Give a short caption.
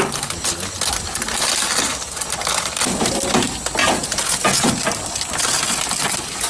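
Small plastic seasoning packets crinkled and torn open by hand.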